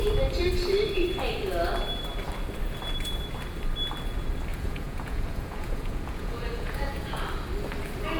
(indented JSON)
{
  "title": "Formosa Boulevard Station, Kaohsiung City - Walking in the station",
  "date": "2014-05-14 07:51:00",
  "description": "Walking in the station",
  "latitude": "22.63",
  "longitude": "120.30",
  "altitude": "13",
  "timezone": "Asia/Taipei"
}